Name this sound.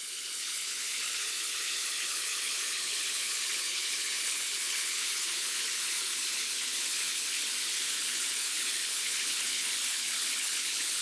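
compressed air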